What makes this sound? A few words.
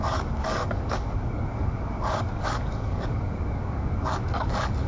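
scraping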